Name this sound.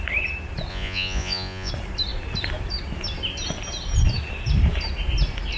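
birds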